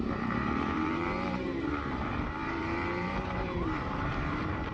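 Yamaha MT-15's single-cylinder engine accelerating through the gears, its pitch climbing and dropping back as it shifts up.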